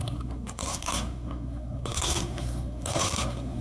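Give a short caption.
Wooden pepper mill being twisted by hand, grinding peppercorns with a fast, irregular run of faint crunching clicks that stops and starts in spells.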